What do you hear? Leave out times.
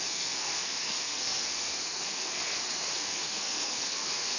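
Small river waterfall in flood after a typhoon, its swollen muddy torrent pouring over the drop into a churning plunge pool. It makes a loud, steady rush of falling water that does not change.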